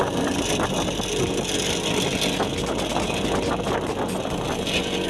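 Walk-behind vibratory plate compactor running on fresh asphalt: a steady engine drone with dense rattling and crunching from the plate working the loose mix.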